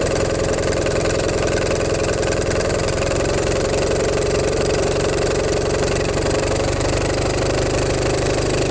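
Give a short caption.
Onan MDJE two-cylinder diesel generator set running steadily at about its rated speed for 60 hertz output.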